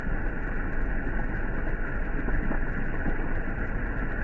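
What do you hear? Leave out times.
Rain falling steadily onto a swimming pool's water: an even, continuous rush of noise with faint scattered drop ticks.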